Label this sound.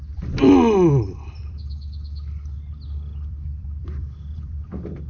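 human voice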